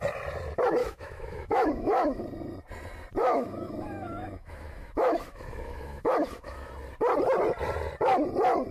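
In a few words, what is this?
dog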